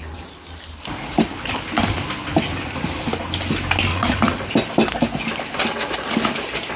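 Wooden spoon scraping and knocking against a large metal pan as chunks of cooked meat and bread are pushed out onto a glass serving dish. Irregular clinks and taps start about half a second in.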